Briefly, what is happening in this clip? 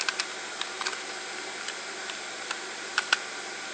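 Scattered light clicks and taps from a plastic computer mouse shell being handled and pressed back together, over a steady hiss.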